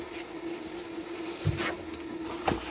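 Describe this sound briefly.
A few sharp clicks and knocks as a freshly printed jersey is handled on an opened heat press.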